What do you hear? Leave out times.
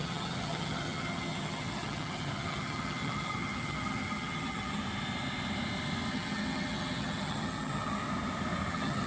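John Deere tractor's engine running steadily while stationary, with a steady high whine over the engine noise.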